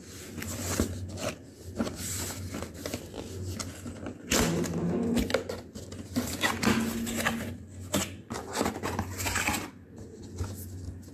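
Hands opening a cardboard box and handling paper inside: irregular rustling and scraping of cardboard and paper, with one sharp snap about four and a half seconds in.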